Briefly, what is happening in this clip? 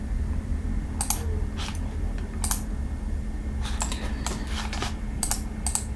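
Irregular clicks from a computer keyboard and mouse, about a dozen, some single and some in quick pairs, over a faint steady low hum.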